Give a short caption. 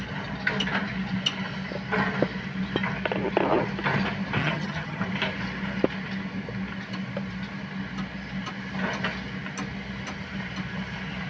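Kobelco hydraulic excavators' diesel engines running steadily while digging, with the buckets scraping and knocking against rocks and soil in scattered clunks and clatters.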